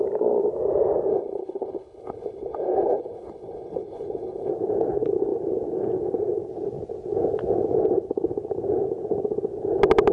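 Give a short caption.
Muffled water noise heard through a camera in shallow sea water: a faint hollow rush with scattered small knocks.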